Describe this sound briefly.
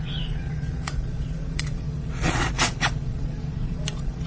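Scattered short clinks and clatters of cutlery against plates during a meal, over a steady low hum.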